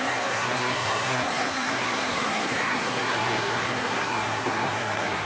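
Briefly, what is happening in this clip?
Fokker 70 airliner's rear-mounted Rolls-Royce Tay turbofans on final approach.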